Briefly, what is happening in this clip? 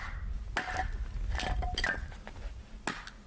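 An axe splitting firewood rounds on a chopping block: repeated sharp chops and cracks of wood splitting, irregularly spaced.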